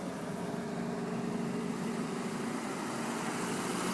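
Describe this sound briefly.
Komatsu 6D95L-1 six-cylinder diesel engine of an Atlas Copco 70 kVA silent generator set, running at a steady speed with its canopy doors open.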